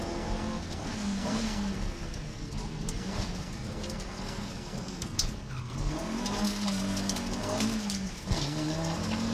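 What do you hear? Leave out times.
Opel Kadett GTE Group 2 rally car's four-cylinder engine heard from inside the cabin at full stage pace, revving up and dropping back again and again through gear changes and lifts for corners.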